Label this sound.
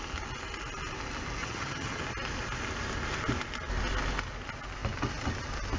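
frying food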